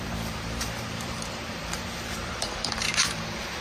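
Handheld camera being picked up and moved: a few sharp handling clicks and rustles, the strongest cluster near the end, over a steady low hum.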